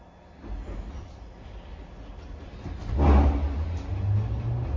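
Glasgow Subway second-generation train pulling away from the platform. A low rumble from the motors and wheels builds about a second in, then surges loudly about three seconds in as the train gathers speed, with a low hum rising slightly in pitch.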